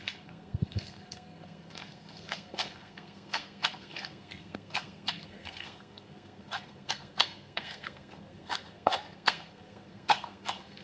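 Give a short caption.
Wooden pestle pounding papaya salad and peanuts in a mortar.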